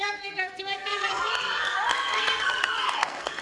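An audience suddenly bursts into loud cheering and high-pitched screaming about a third of half a second in, many voices shrieking at once and holding on, with some clapping.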